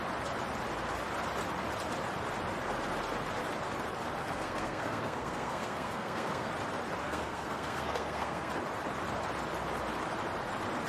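Rain falling on a roof: a steady hiss of rain with many small drop ticks.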